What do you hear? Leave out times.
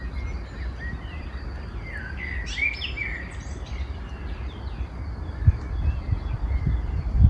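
Outdoor ambience: a steady low rumble, like wind on the microphone.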